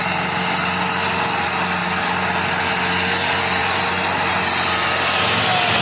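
Small motor of a mini tractor running steadily with a constant hum; its note shifts about five seconds in.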